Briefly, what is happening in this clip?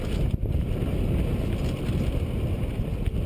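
Santa Cruz Nomad mountain bike riding downhill on a dirt trail: wind rushing over the microphone mixed with the tyres rolling and the bike rattling over the ground.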